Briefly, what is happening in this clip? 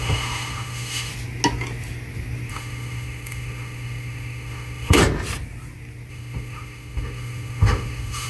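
Wire soap cutter slicing a bar off a loaf of cold process soap.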